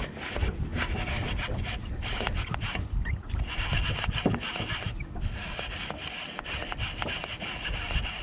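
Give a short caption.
Baitcasting reel being cranked steadily while a hooked largemouth bass is reeled in under load: a rasping whir with fine ticking from the reel's gears.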